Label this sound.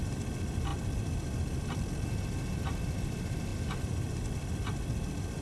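clock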